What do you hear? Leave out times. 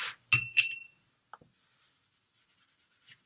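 Watercolour paintbrush scrubbing over paper drawn with wax crayon, a soft scratchy rasp in quick short strokes.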